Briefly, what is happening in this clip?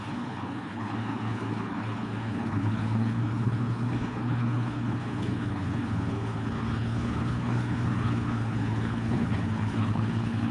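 A steady engine drone.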